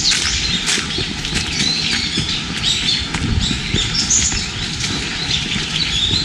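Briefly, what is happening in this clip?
Small birds chirping and calling in short, high notes all through, several at once.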